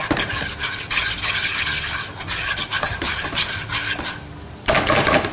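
A utensil scraping and stirring a thickening starch-and-water mixture around a ceramic non-stick pan, in continuous rasping strokes. The mixture is turning into a gel as it heats. Near the end there is a louder stretch of scraping, just under a second long.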